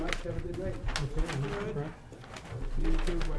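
Indistinct off-microphone conversation among a few people in a meeting room, with a few short clicks in the first half and a lull in the talk past the middle.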